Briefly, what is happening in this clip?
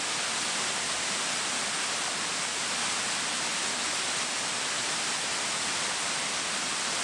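Sherman Falls, a 17-metre curtain waterfall, pouring over rock ledges: a constant, loud rush of falling water.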